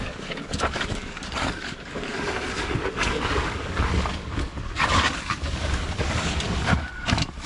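Scraping, rustling and knocking of cavers crawling through a tight rock passage: oversuits and gear rubbing and bumping on the stone, over a low rumble from the camera being handled at close quarters. The knocks come irregularly, several a second at times, with a stronger scrape about five seconds in.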